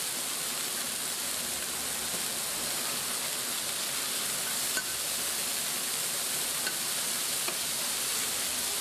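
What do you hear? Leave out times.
Beef patties and an egg sizzling steadily on a hot flat-top griddle, a dense crackling hiss.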